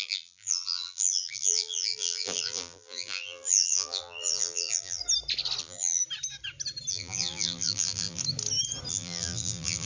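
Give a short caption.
Caged jongkangan songbird singing a fast, unbroken stream of varied chirps and trills.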